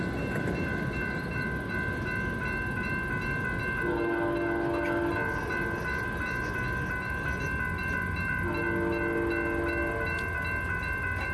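Grade-crossing bells ringing steadily while a train's air horn sounds two blasts of about a second and a half each, about three and a half and eight and a half seconds in. The bells stop near the end.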